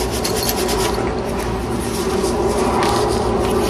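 Cloth rag rubbing and wiping degreaser off the body of a cordless ratchet in repeated irregular strokes, over a steady low background hum.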